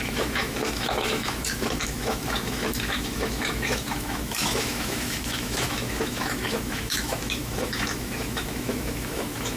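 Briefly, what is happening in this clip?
Close-miked eating sounds: many small wet clicks and smacks, unevenly spaced, from chewing and from fingers handling shrimp and dipping it into sauce.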